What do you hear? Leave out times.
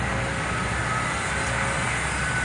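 A steady low rumble.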